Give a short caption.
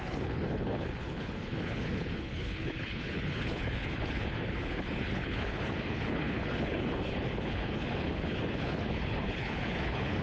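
Wind rushing over the microphone and road noise from a Kaabo Mantis Pro SE electric scooter riding along a street.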